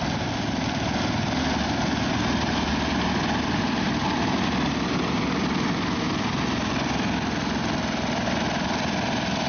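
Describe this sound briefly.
Engine running steadily.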